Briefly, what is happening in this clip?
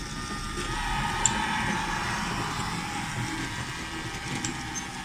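Several battery-powered toy trains running on wooden track, their small electric motors whirring, with a steady whine that comes and goes.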